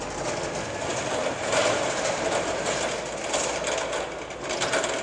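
Jungheinrich electric forklift driving and turning: a steady mechanical buzz and whine from its electric drive, growing louder a few times as it moves off and manoeuvres.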